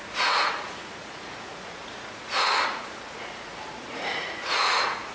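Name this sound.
breathing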